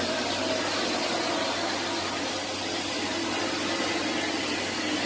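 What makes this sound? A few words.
concrete mixer truck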